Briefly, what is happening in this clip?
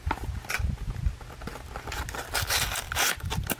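A cardboard toy box being handled and opened by hand: irregular scraping, tapping and rustling of cardboard and paper.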